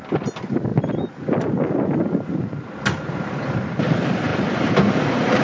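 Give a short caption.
An engine running steadily, a dense drone with constant humming tones.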